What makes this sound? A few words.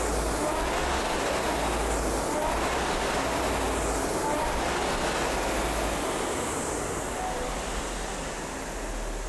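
rowing machine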